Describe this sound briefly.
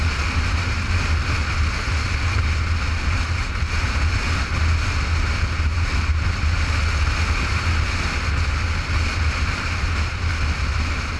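Motorcycle riding at a steady cruising speed, heard on a bike-mounted GoPro: a constant low rumble with steady wind rush over the microphone.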